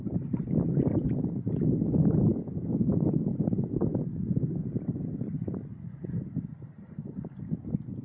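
Wind buffeting the camera's microphone in uneven gusts, a low rumbling rush that is strongest over the first few seconds and eases a little later on.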